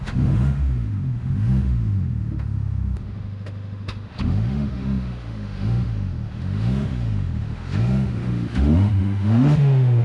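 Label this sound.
car engine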